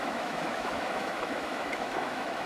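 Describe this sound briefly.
Steady rushing of flowing river water.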